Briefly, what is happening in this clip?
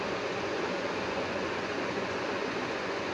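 Steady, even rushing noise with no speech.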